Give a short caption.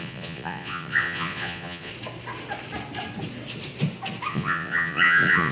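Three-week-old boxer puppies squealing and yipping in quick high-pitched strings as they play.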